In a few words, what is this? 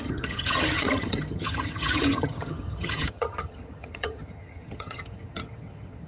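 cookware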